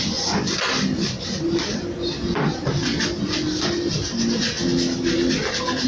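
Paintbrush scrubbing and dabbing white emulsion paint onto dry twigs: soft scratchy brush strokes, with two sharper ones about one second and two and a half seconds in.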